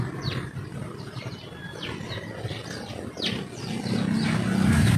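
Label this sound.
rooster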